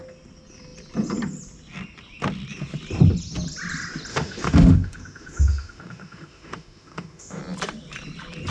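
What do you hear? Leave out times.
Irregular knocks and bumps in a small fishing boat as an angler shifts and handles his rod and gear.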